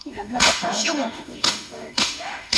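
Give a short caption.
Heavy curved chopping knife hacking through a large wallago catfish onto a wooden chopping block.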